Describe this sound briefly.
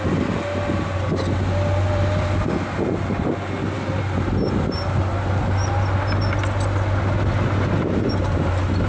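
Komatsu crawler bulldozer's diesel engine running under load with a steady low drone, over irregular clanking from its tracks and rocks tumbling as the blade pushes dirt.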